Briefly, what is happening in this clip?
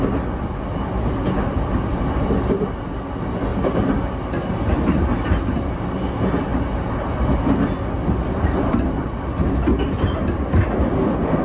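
Running noise inside a JR East E233-7000 series commuter car at speed: a steady rumble of wheels on rail, with a few sharp clacks from the wheels along the way.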